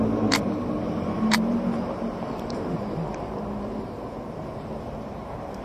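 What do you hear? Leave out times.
Street traffic.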